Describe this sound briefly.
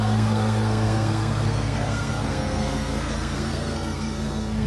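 John Deere Z930M zero-turn mower's V-twin engine running steadily while mowing.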